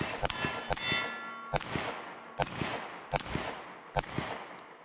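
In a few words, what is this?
pistol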